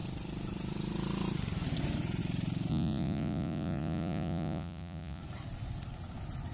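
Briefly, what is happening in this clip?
Motor vehicle engine and road noise.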